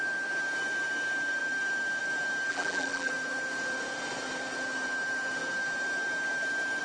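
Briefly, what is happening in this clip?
Double-head CNC router with two 3.5 kW air-cooled spindles cutting a wooden board: a steady high spindle whine over a hiss of cutting.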